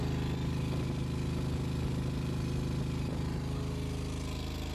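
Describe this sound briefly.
Montoya belt-driven piston air compressor (T-04/8 pump) powered by a 5 HP FAW electric motor, running on a test run.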